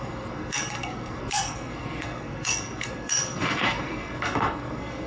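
A spoon stirring salad dressing and Dijon mustard in a cup, clinking sharply against the cup's sides about a dozen times at uneven intervals.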